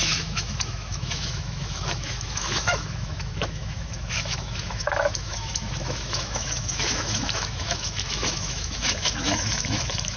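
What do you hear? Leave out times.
Monkeys lapping and slurping milk from a plastic plate: a run of small, irregular wet clicks over a steady low hum.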